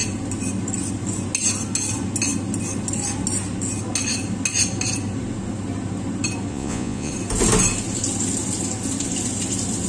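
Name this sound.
utensil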